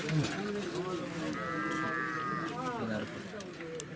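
A single drawn-out bleat from a farm animal, held for about a second near the middle, over low, indistinct voices.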